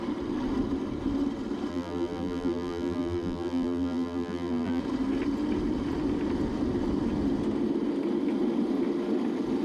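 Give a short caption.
Razor Crazy Cart electric drift kart driving over asphalt, heard from on the cart: a steady hum of its motor and wheels that goes on without a break.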